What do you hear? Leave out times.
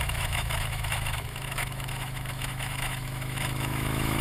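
Victory motorcycle's V-twin engine running under way, its pitch rising several times as the bike accelerates, over steady wind and road noise.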